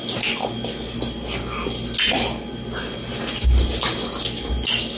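Close-miked chewing of shrimp Alfredo pasta and biscuits: faint wet mouth sounds with a few sharp smacks and clicks, and a low thump a little past halfway.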